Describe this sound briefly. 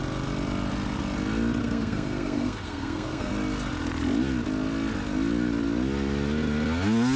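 Dirt bike engines running on an off-road ride, the engine note rising and falling as the throttle is opened and closed.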